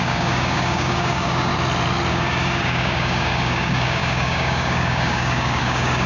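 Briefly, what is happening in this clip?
Diesel tractor engines running hard under heavy load while hauling an overloaded trolley.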